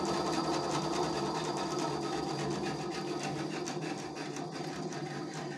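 Einhell TC-SB 200/1 benchtop band saw running idle with no cut, a steady machine run that grows slightly quieter toward the end. The light, low-rigidity frame vibrates strongly while it runs.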